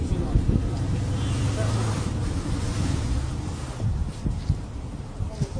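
Low engine and tyre drone of a car heard from inside its cabin, steady for about four seconds and then easing off.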